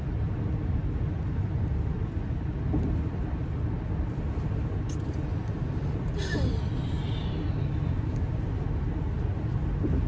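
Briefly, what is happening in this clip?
Steady low rumble typical of a moving vehicle, with a few brief clicks or rustles.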